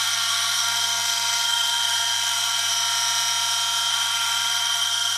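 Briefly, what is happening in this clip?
Oil friction test rig running under load: an electric motor spins a shaft while a lever with a 1 kg weight presses a steel sample against it, metal rubbing on metal in engine oil. The result is a steady low hum under a loud, steady high-pitched squeal.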